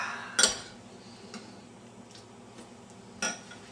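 A spoon clinking and scraping against a bowl of cereal, with a sharp clink about half a second in, a few faint ticks, and another clink about three and a half seconds in.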